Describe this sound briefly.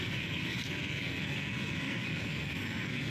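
Steady outdoor evening ambience: an even, high chirping chorus over a low rumble, unchanging throughout.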